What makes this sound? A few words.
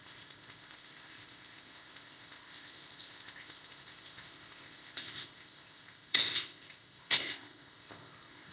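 ladle and pan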